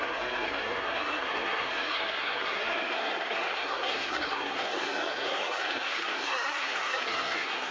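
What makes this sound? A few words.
jet airliner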